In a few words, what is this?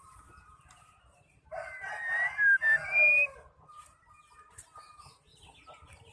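rooster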